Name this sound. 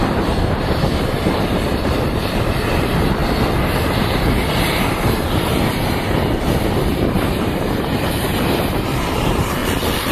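turboprop aircraft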